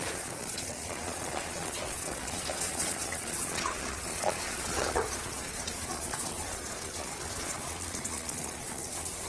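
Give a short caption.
Water trickling and dripping as potted plants are watered: a steady hiss with scattered drips.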